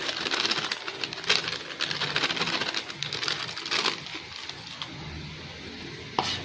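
A metal spoon clinking and scraping in a bowl while flour is mixed into grated vegetables, with many small irregular clicks and a few sharper knocks. The clicking thins out over the last couple of seconds, when the mixing is done by hand.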